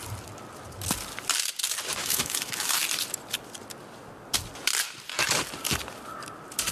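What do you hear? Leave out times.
Snow crunching under snowshoes as someone moves about, with several sharp cracks of dry sticks snapping.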